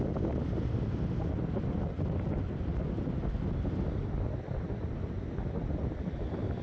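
Wind buffeting the microphone: a dense, unsteady low rush that rises and falls throughout.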